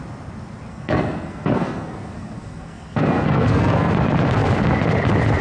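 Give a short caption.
Aerial fireworks shells bursting.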